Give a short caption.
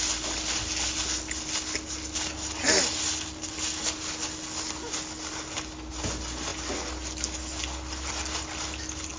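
A person chewing fried chicken, with small mouth noises and a paper napkin rustling.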